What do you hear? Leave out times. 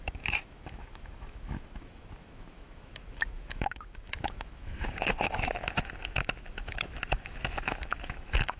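Underwater clicking and crackling picked up through an action camera's waterproof housing: irregular sharp clicks.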